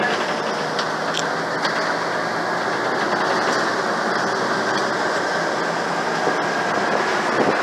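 Cabin noise of an old Scania OmniCity single-decker bus on the move: steady engine and road noise with faint clicks and rattles from the worn body and fittings. The bus is known as incredibly loud and rattly.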